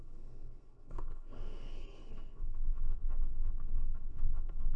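Small hand-assembly noises: a precision screwdriver turning a tiny screw into a plastic model part, with faint scratching and clicks. From about three seconds in, louder rubbing and bumping of hands on the cloth-covered table, and a breath near the microphone.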